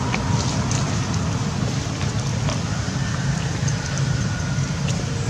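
Steady low rumble of wind buffeting the microphone, with faint high-pitched chirps twice about midway.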